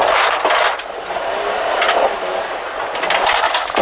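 BMW E30 325i rally car at speed on a special stage, heard from inside the cabin: its straight-six engine running under heavy road and gravel noise, with a few sharp knocks from the car hitting bumps.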